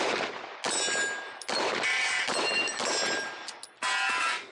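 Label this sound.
handgun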